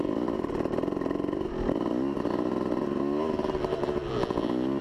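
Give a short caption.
Dirt bike engine heard from the rider's helmet, revving up and down continuously while it climbs a rocky hill trail.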